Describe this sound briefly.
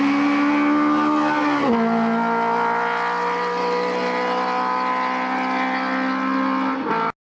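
Race cars climbing a hill flat out, one after another, engines revving high.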